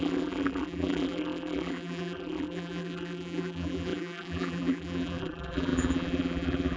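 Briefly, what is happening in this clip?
A Husqvarna FX350 dirt bike's four-stroke single-cylinder engine running.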